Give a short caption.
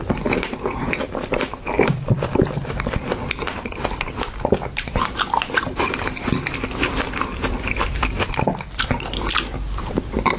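Close-miked chewing of fresh strawberries with whipped cream: wet, squelching mouth sounds with many small sharp clicks, going on without a break.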